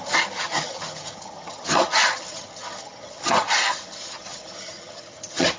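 Large kitchen knife cutting pork neck into cubes on a plastic cutting board: quiet slicing strokes and three sharp knocks of the blade striking the board, about a second and a half to two seconds apart.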